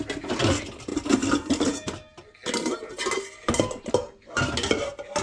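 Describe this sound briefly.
Stainless steel mixing bowls and a saucepan clattering and clanking against each other as they are pulled out of a kitchen cupboard.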